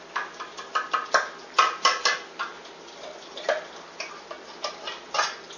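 A spoon clinking and scraping against a metal mixing bowl as thick mayonnaise dressing is spooned out over shredded lettuce: irregular light taps and clicks, busiest about one to two seconds in, with another sharp tap about five seconds in.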